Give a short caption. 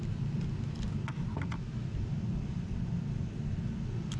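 A few light clicks and taps of a charge tube, its hose clamps and a screwdriver being handled on a wooden workbench, over a steady low background rumble.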